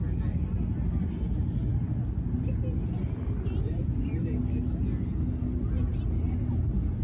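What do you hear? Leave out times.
Crowd of people talking in the background over a steady low rumble.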